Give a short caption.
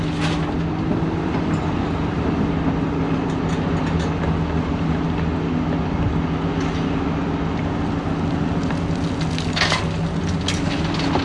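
Excavator diesel engine running steadily while the machine loads a steel dump truck.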